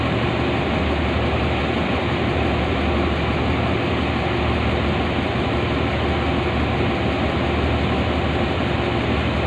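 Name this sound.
diesel locomotive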